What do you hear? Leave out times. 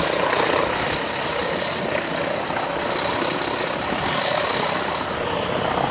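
Grumman FM-2 Wildcat's Wright R-1820 nine-cylinder radial engine and propeller in a flyby.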